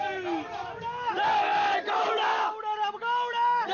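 Crowd of men shouting political slogans together, several voices overlapping in long, drawn-out shouts.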